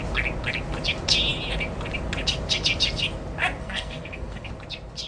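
Budgerigar chattering: a quick run of short, high chirps broken by a few longer warbled notes, fading out near the end.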